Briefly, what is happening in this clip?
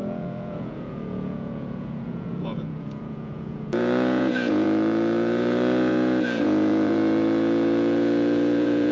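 Supercharged V8 of a 2024 Mustang Dark Horse cruising, heard inside the cabin.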